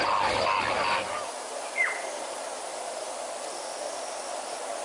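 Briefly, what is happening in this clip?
A dense chorus of frogs croaking.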